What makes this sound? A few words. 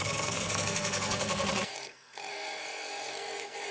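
wood lathe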